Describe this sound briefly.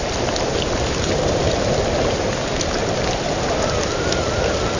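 Waterfall: a steady rush of falling water with a fine pattering texture, even in level throughout.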